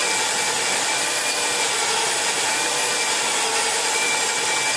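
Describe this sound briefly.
Metal lathe drilling into a steel part: a loud, steady cutting noise with a high whine.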